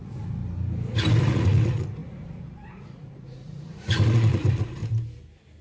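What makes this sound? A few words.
sewing machine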